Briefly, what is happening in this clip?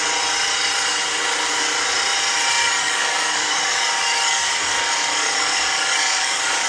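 Small 12-volt electric winch motor running steadily with a constant whine, reeling in cable to hoist a steel-framed dump box up over a pulley, powered by a small motorcycle battery.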